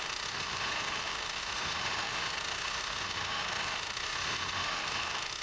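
Cummins 4BT 3.9-litre four-cylinder turbo diesel idling steadily on its second start after being installed, running with no exhaust or turbo plumbing connected.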